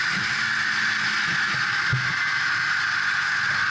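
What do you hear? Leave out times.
Polaris Indy Sport 340 snowmobile's two-stroke engine running under way on a trail, its pitch rising and falling with the throttle.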